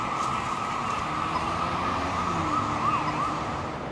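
Emergency-vehicle siren over a dense, loud rushing noise, with about three quick rising-and-falling sweeps about three quarters of the way in.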